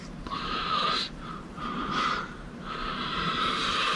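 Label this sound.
breathing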